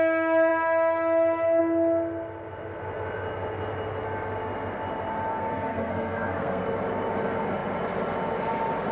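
Diesel locomotive horn sounding one long blast for about two and a half seconds, then the GM GT22CW-2's EMD 645 two-stroke diesel engine working steadily and growing slightly louder as it pulls the passenger train away from the station.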